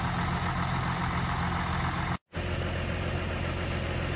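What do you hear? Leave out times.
John Deere 3350 tractor's diesel engine running steadily under heavy load, straining to tow a stuck forage truck out of soft, wet ground with a chain.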